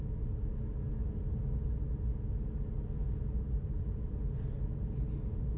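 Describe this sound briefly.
S-Bahn commuter train heard from inside the passenger car while running at speed: a steady low rumble of the wheels on the rails, with an even hum over it.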